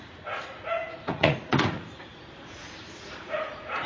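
A dog barking a few times, with two loud barks in quick succession about one and a half seconds in.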